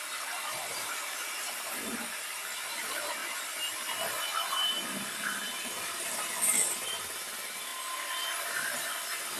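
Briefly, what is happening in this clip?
Russell Hobbs electric hand mixer switched on and running steadily, its twin beaters whisking eggs, oil and sugar in a glass bowl until pale and fluffy, with occasional knocks and scrapes of the beaters against the glass.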